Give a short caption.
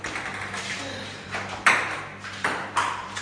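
Table tennis rally.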